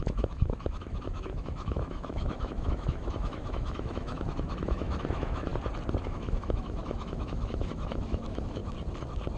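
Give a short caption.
Dog panting close to a camera strapped to its body, with scraping and footfall noise from its movement.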